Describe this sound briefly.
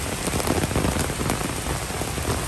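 Heavy rain pouring steadily onto wet paving and leafy tropical plants, an even, dense hiss.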